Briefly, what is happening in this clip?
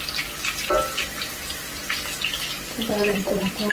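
Sliced onions sizzling and crackling in hot oil in a nonstick pot, stirred now and then with a wooden spatula.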